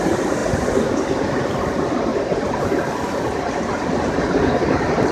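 Steady rushing outdoor background noise, heaviest in the low range, with no distinct events in it.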